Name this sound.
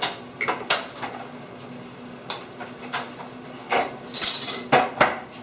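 ladder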